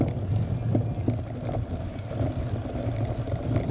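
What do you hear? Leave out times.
Wind buffeting the microphone of a bike-mounted action camera as a cyclocross bike rolls over rough, muddy grass, with frequent short clicks and knocks from the bike rattling over bumps.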